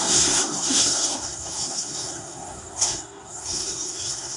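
Thin plastic bag rustling and crinkling as it is handled and opened, in uneven bursts with a sharper crinkle about three seconds in.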